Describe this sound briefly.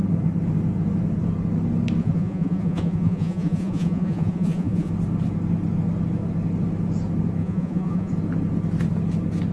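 A steady low hum like a motor or fan running, with a few faint clicks scattered through it.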